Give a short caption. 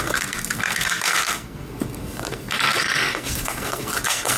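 Small hard plastic pieces clicking and clattering as a plastic capsule ball and miniature toy groceries are handled.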